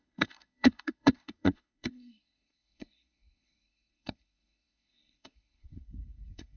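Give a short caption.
Hoe blade chopping into hard, dry soil, a sharp strike each time.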